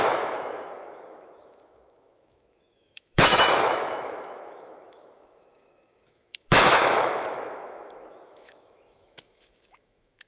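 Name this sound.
pistol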